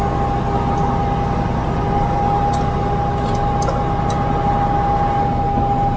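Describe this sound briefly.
Semi truck cruising on the highway: a steady engine and road drone.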